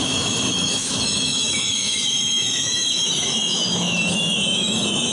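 Amtrak passenger cars rolling past on steel wheels, with a rumble underneath and a high-pitched metallic wheel squeal that wavers in pitch.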